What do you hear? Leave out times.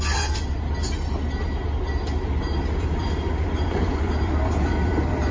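Diesel locomotives passing close at low speed: a heavy, steady engine rumble as the lead units go by.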